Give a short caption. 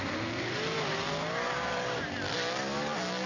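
Two drag-racing cars launching side by side at full throttle, the engines running at high revs with the pitch climbing.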